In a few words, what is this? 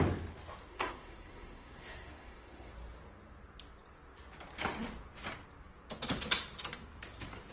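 door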